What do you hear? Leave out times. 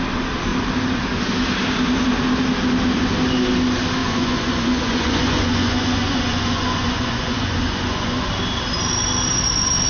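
Madrid Metro Serie 2000B electric train pulling into an underground station.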